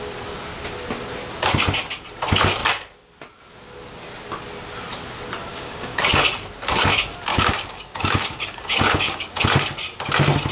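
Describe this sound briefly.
1975 Honda CB125S single-cylinder four-stroke engine, just started after years of sitting, firing in short uneven bursts that die away several times.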